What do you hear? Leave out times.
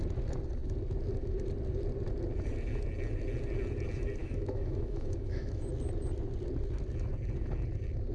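Mountain bike ridden along a trail: a steady low rumble with scattered clicks and rattles, and a higher buzz that comes and goes several times.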